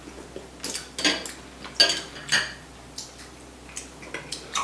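Spoon and chopsticks clinking against ceramic soup bowls while eating: a handful of short, light clinks spread through, some with a brief high ring.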